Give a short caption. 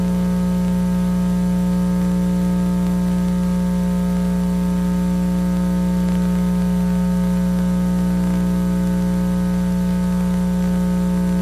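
Steady electrical mains hum: a low drone with a ladder of fainter, higher steady tones above it, and no other sound.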